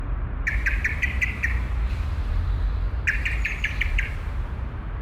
Südostviertel, Essen, Deutschland - essen, blackbird, traffic and bells
An der Auferstehungskirche. Eine Amsel kommt aus dem Gebüsch und schirpt. Verkehr passiert die Strasse. Die Stundenglocke der Kirche.
At The Auferstehungs Church. A blackbirb coming out of a bush chirps constantly. The passing street traffic. The hour bell of the church.
Projekt - Stadtklang//: Hörorte - topographic field recordings and social ambiences
Essen, Germany